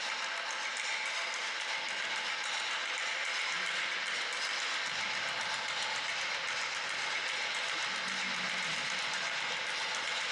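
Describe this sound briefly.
Contemporary percussion piece played on objects at a table.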